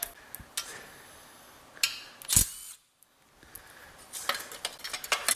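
Metal hand tools clinking and clattering as they are handled on a concrete shop floor, with one sharper knock about two and a half seconds in and a quicker run of clinks near the end.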